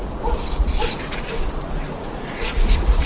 Lithuania, Utena, reed leaves
dried reed leaves rubbing one to another
January 2013